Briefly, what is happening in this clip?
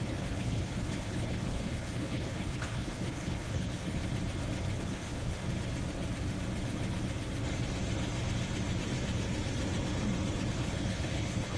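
1976 Chevy Blazer's V8 engine idling steadily with the air cleaner off the carburetor.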